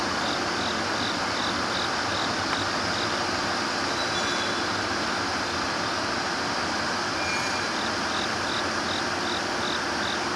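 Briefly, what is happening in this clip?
Steady rushing noise of electric freight locomotives standing in a rail yard, with short runs of faint high chirps now and then.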